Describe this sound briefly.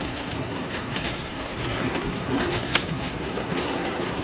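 Kittens scuffling and pawing at a feather toy on a rug: soft rustling and light pattering taps.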